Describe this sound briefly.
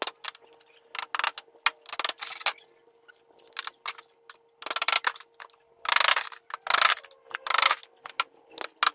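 Hammer driving small nails into a plywood panel on a wooden frame: a series of sharp metallic taps in irregular runs.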